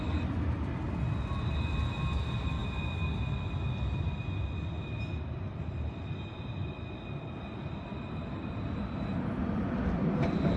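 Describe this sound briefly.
Alstom Citadis low-floor trams running past on curved street track: a steady rumble of wheels on rail, with a steady high-pitched wheel squeal on the curves.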